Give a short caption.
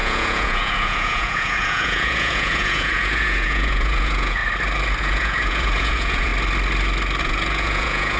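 Racing kart engine heard from the driver's seat, running hard, its pitch climbing on the straights and dropping as it slows for the corners, several times over.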